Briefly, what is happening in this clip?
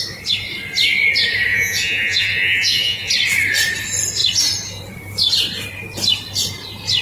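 Dawn chorus of many small birds: a dense, unbroken stream of short, high, overlapping chirps and twitters.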